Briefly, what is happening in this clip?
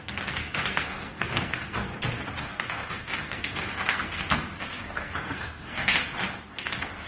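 Cloth duster wiping marker off a whiteboard: a long run of irregular rubbing strokes.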